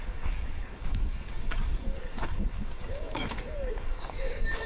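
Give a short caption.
Birds calling.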